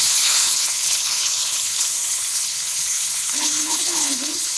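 Whole fish sizzling as they pan-fry in hot margarine over high heat, with a spatula nudging them in the pan. The sizzle is a steady, even hiss.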